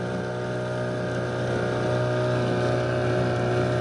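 A small boat's engine running at a steady speed while the boat is under way, with a constant low hum and the rush of wind and water.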